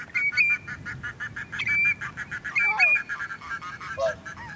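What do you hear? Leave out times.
Birds calling.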